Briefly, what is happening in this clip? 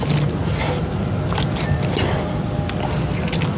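A hand squeezing and swirling wet mud slurry in a plastic tub: squelching and sloshing with many small irregular clicks.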